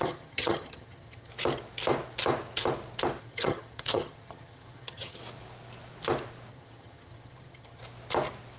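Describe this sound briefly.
Chinese cleaver knocking on a wooden cutting board as it slices scallion whites into thin shreds.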